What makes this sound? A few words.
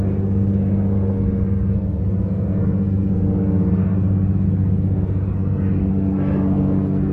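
air-raid siren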